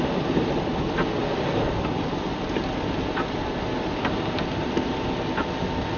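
Steady road and engine noise of a moving car heard inside the cabin, with a few faint ticks scattered through it.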